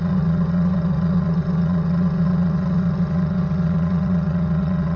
Sound effects > Objects / House appliances
Malfunctioning Heater
An audio recording of the heater in my student dorm malfunctioning
Heater, malfunctioning, rattling